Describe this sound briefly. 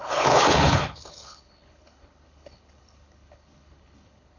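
A metal spoon knocking and scraping on stainless steel cookware as thick, grainy milk cake mixture is handled.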